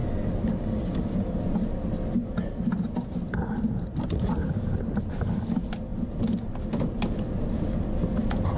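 A steady low mechanical rumble, with scattered light clicks and knocks of a socket wrench on a long extension being strained against a tight starter bolt.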